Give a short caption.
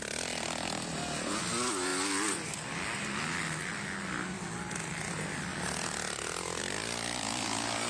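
Engines of several MX1-class motocross bikes racing on a dirt track, revving up and down through the corners, their pitches rising and falling and overlapping as bikes pass.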